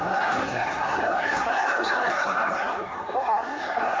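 Several people talking over one another in steady, excited chatter.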